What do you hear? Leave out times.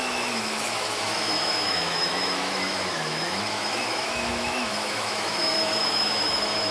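Bissell PowerLifter Swivel Pet upright vacuum running continuously on a mattress.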